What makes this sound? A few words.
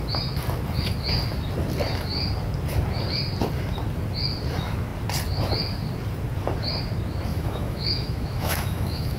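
chirping animal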